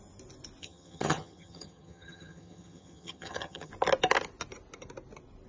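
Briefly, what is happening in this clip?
Ice cubes and a metal bar spoon clinking against a tall glass as a drink is stirred, in scattered clinks and knocks.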